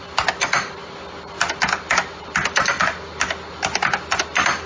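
Keystrokes on a Sanyo MBC-555 keyboard with linear key switches, typed in uneven little bursts of sharp clicks, about eighteen in all.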